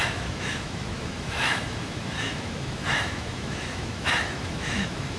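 A man panting hard in short, uneven gasping breaths, over a steady hiss of heavy rain.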